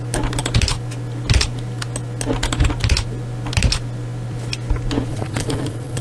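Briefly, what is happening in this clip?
Keys on a computer keyboard pressed, in irregular single clicks and short clusters, over a faint steady low hum.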